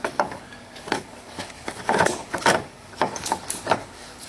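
Hands brushing and tapping over the serpentine belt and engine-bay parts to check the belt's seating: a string of short rustles, scrapes and light knocks at irregular intervals.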